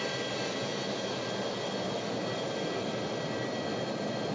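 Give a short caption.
Boeing 737-200's Pratt & Whitney JT8D jet engines running at idle.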